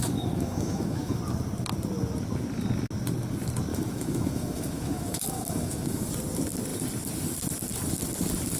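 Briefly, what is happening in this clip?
A stuffed paratha frying in oil on a flat iron tawa over a wood fire.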